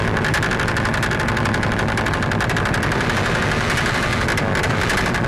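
A 150-cc motorcycle engine revved hard and held at high revs through a loud open exhaust, its firing pulses coming as a rapid, even rattle that stays steady without easing off.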